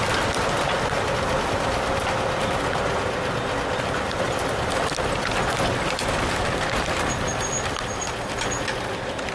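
A 1949 Bedford OB coach's engine running steadily under road noise, heard from inside the cab, with sharp clicks and rattles now and then. The sound eases off slightly near the end.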